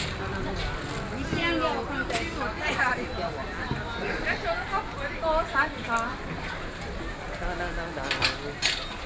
Guangqi Road, Shanghai - Walking through the night market
Walking in the street market, Binaural recording, Zoom H6+ Soundman OKM II